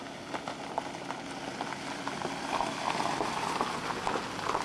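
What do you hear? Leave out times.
Nissan X-Trail driving along a gravel road, its tyres crunching and crackling on the loose stones.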